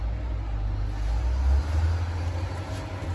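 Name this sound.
background rumble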